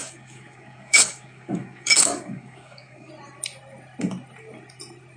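Flint wheel of a Zippo-style windproof liquid-fuel lighter struck by thumb, giving three sharp metallic scraping clicks about a second apart, then a few fainter clicks as the lighter is handled.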